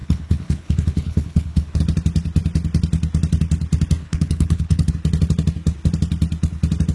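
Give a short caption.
Honda CBR150 single-cylinder four-stroke engine, swapped into a Honda Supra 125 underbone, running steadily on the stand with a fast, even exhaust beat.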